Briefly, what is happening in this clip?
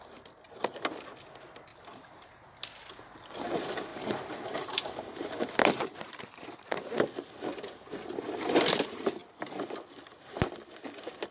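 Dry twigs and leaves rustling, crunching and snapping in irregular bursts of cracks.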